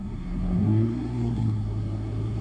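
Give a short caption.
2018 Toyota 4Runner's 4.0-litre V6 heard at the tailpipe of an MBRP 2.5-inch stainless cat-back exhaust: a string of quick free revs, each rising and falling in pitch.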